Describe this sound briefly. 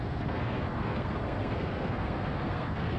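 Yamaha XT250's air-cooled single-cylinder engine running under way, its pitch shifting a little with the throttle, with wind rushing over the microphone.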